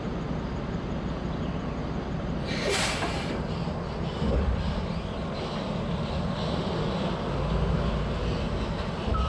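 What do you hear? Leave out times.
Log skidder's diesel engine working with its backup alarm beeping in short even pulses as it reverses while blading a muddy logging road.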